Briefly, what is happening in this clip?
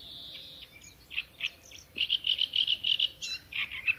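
A small bird singing fast, chattering runs of high notes.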